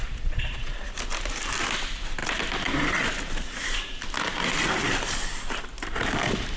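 Cardboard boxes being opened by hand: a blade slitting packing tape, with the cardboard flaps crinkling, scraping and knocking as they are pulled open, in a run of irregular crackles and sharp clicks.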